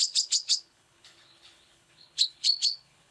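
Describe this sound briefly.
Female brown-throated sunbird (kolibri kelapa) calling.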